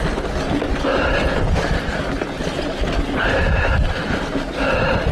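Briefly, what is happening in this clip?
Mountain bike ridden over a rough dirt forest trail: tyres rolling on dirt and gravel, with the bike rattling over bumps throughout.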